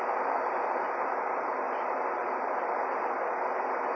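A steady, even rushing noise that holds at one level throughout, like a running fan or airflow.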